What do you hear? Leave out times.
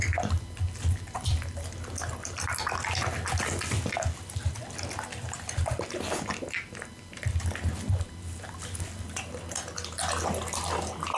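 Pit bull eating raw meat chunks close to the microphone: wet, irregular chewing, smacking and licking, with scattered sharp snaps and bouts of low thuds.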